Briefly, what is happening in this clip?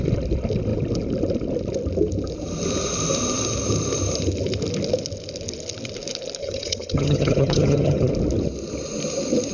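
Scuba diver's breathing heard underwater through the camera housing.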